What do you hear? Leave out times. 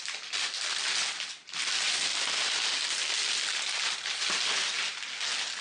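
White plastic poly mailer bag being torn open and crumpled by hand.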